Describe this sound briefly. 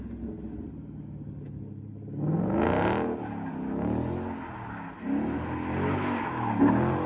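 Ford Mustang GT's 5.0 L Coyote V8 revved up and down again and again as the car is slid around in drifts.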